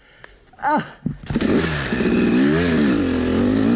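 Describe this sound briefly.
Yamaha YZ250X two-stroke dirt bike engine running low with two short revs.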